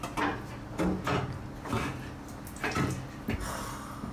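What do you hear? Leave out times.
Irregular metallic clinks and knocks from a tire and wheel being handled on a tire changer's turntable.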